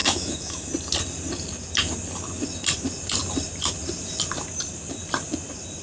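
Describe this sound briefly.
Close-up chewing and biting of a hand-eaten meal of rice and curried chicken gizzards: irregular wet clicks and crunches, some sharp. Crickets chirp steadily behind.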